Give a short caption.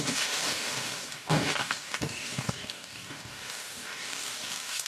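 Scattered knocks, thuds and rustling as clutter and plastic sheeting are handled and moved about.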